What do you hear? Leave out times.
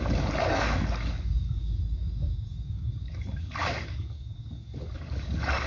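Kayak paddle strokes.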